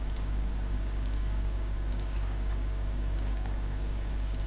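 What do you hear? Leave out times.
Computer mouse button clicking.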